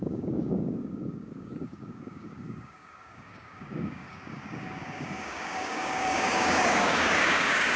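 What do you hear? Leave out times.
Double-deck electric multiple unit passing at speed on overhead-wired main line. Uneven rumbling comes first.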